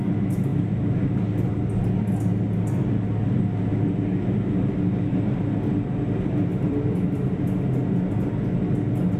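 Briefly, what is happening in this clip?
Ex-Meitetsu Kiha 8500 diesel railcar moving slowly, heard from inside the car: a steady engine drone throughout.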